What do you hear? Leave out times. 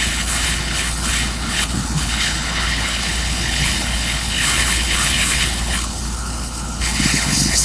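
Electric nail drill with a flat-edged bit grinding acrylic around the cuticle, a high scraping hiss that stops and starts as the bit is lifted and set back on the nail.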